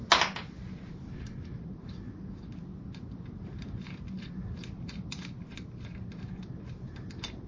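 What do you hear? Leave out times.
Small, irregular metallic clicks and ticks of T25 Torx screws being backed out of a Harley M8 Softail's primary derby cover with hand tools.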